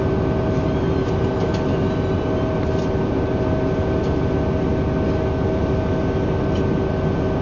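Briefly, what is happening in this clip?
Interior ride noise of a 2002 Blue Bird CS 40-ft transit bus: a steady rumble from its Cummins ISC six-cylinder diesel and drivetrain, with a steady whine over it, heard inside the passenger cabin.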